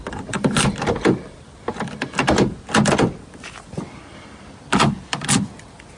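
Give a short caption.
Short knocks and clicks on a Vauxhall Corsa's door and window glass, in uneven clusters.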